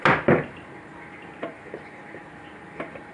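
Two sharp knocks about a quarter second apart, then a few light clicks and taps: a screwdriver and hands against the Wanhao Duplicator i3's sheet-metal controller case while its bottom panel is worked loose.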